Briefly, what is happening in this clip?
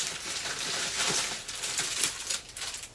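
Rummaging through packaging and supplies.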